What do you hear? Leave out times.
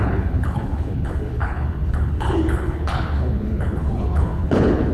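Table tennis ball clicking back and forth on the table and rubber-faced paddles in quick rallies, in a large reverberant hall.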